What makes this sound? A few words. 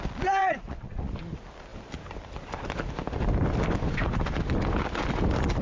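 wind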